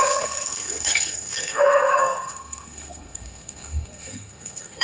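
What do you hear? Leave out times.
Thin wheat-flour batter pouring from a bowl into a nonstick kadai.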